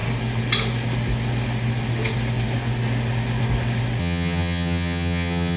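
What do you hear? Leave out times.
A steady low hum of a running kitchen appliance, with a few light clinks of a metal fork against a ceramic plate.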